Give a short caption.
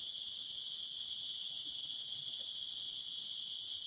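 Dense chorus of tropical forest insects, a loud steady high-pitched drone in several layered pitches.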